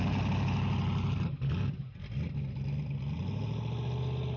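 Turbocharged V8 of a fourth-generation Chevrolet Camaro SS running at low speed with a choppy idle as it rolls out. The note dips briefly just under two seconds in, then settles into a steadier low-throttle tone.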